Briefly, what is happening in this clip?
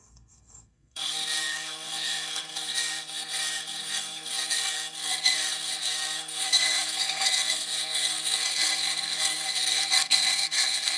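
Wood lathe spinning a Maackia amurensis burl pen blank while a hand-held turning chisel cuts it: a steady motor tone under dense scraping from the cut.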